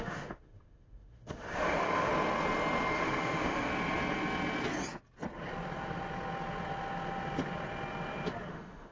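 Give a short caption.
Metal lathe running with a steady mechanical whir and a few steady tones.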